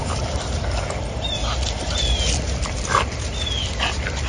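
Airplane passing overhead, a steady low rumble, with a few short, high, falling squeaks from puppies over it.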